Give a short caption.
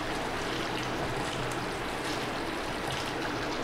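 Thick garlic and tamarind-water mixture simmering in a steel pan, bubbling with faint scattered pops as it is stirred with a silicone spatula. The tamarind water is being boiled down.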